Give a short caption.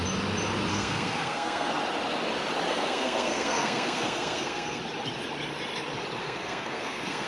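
Street traffic: cars driving past on the road beside the footpath, with a steady wash of tyre and engine noise.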